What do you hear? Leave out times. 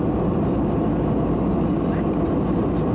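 Steady engine and airflow noise inside the cabin of an Airbus A320 airliner in flight: a constant low rushing that holds the same level throughout.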